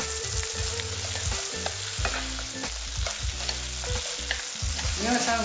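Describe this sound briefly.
Flat rice noodles, shrimp and bean sprouts sizzling in a hot wok as they are tossed and stirred with a spatula and chopsticks, with the utensils scraping and clicking against the pan.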